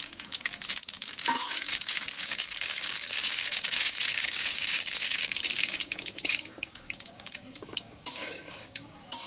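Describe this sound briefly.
Mustard seeds and dried red chillies frying in hot oil in an aluminium karahi, the seeds popping in rapid sharp snaps over a steady sizzle.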